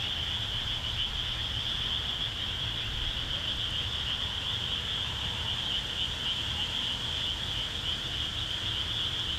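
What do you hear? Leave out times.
Dense night chorus of frogs: a steady, high, fast-pulsing sound of many callers that runs on without pause, over a low steady rumble.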